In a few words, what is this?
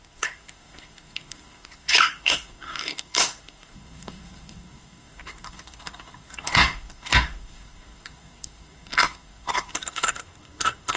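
plastic packaging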